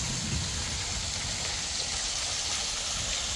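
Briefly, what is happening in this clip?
Water trickling and splashing from a small stone wall fountain into its basin: a steady hiss of running water over a low rumble.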